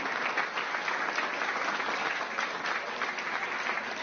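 Audience applauding: a dense, steady clapping from many hands.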